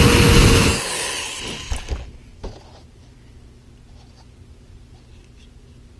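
Power drill running into a small wooden block, then stopping about a second in, followed by a few light clicks and quiet handling of the block.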